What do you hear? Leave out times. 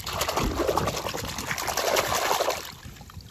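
A hand sloshing and rummaging through foamy water in a plastic tub, the water splashing and trickling unevenly.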